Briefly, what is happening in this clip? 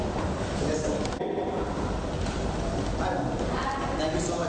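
Indistinct chatter of several voices over a steady low rumble.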